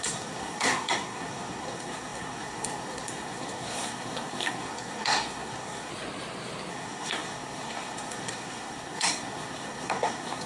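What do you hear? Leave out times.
Metal spoon and fork clinking against a ceramic plate and bowl while eating: about eight sharp, separate clicks.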